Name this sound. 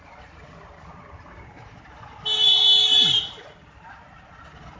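car horn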